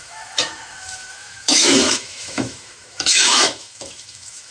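Metal spatula scraping and turning noodles being stir-fried in a large metal wok: two loud scrapes about two and three and a half seconds in, with a few fainter knocks around them.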